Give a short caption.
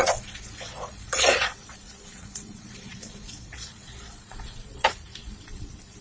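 Metal spoon stirring chunks of amla pickle in a nonstick kadai: scattered scrapes and taps of the spoon against the pan.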